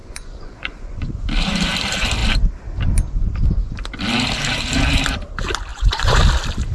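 A fishing reel being cranked in four short bursts of about a second each, with scattered clicks between and a low rumble of wind and handling on the microphone.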